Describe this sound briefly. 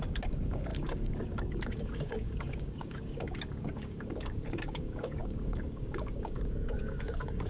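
Water lapping against a boat and a bamboo platform, with a steady low rumble and many scattered sharp clicks.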